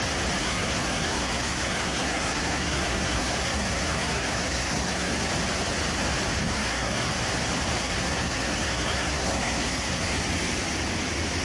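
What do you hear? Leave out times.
Waterfall heard from close by: falling water making a steady, even rush that does not change.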